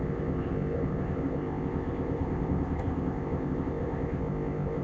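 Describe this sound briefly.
Steady cabin drone of an Airbus A321 in cruise: engine and airflow noise heard from inside the passenger cabin, strongest low down and unchanging.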